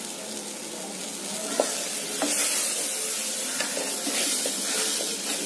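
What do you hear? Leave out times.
Onion-tomato masala with spice powders sizzling in oil in an aluminium pressure cooker, stirred and scraped with a wooden spatula. Irregular knocks and scrapes of the spatula against the pot sound over a steady sizzle.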